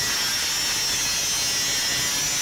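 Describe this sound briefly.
Angle grinder cutting and grinding steel at the wheel hub, trimming the brake dust shield to clear a big brake kit's larger disc.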